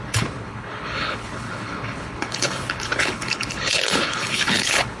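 Plastic shrink-wrap being peeled and torn off a small deck of cards, crinkling and crackling in irregular bursts from about two and a half seconds in. The loudest bursts come about four and four and a half seconds in. There is a single sharp click under half a second in.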